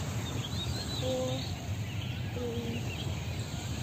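Outdoor ambience: many small birds chirping over a steady low rumble, with a short low call repeating about every second and a half.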